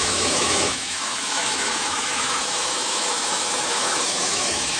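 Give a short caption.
Tap water running in a steady stream into a stainless steel bowl of water and leafy greens being rinsed.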